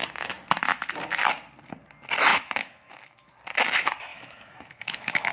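Clear plastic wrapping on a parcel crinkling and crackling in a series of short bursts as hands grip and pull at it.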